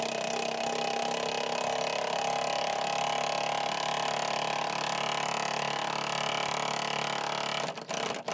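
A power impact wrench runs almost continuously, tightening the top mounting nut of a new semi-truck rear shock absorber while the shock is held so it doesn't spin. There are two brief breaks near the end, and then it stops abruptly.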